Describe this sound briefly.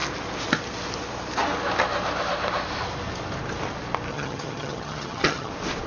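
Camping gear being packed away: a few sharp clicks and knocks and a short rustle of handling.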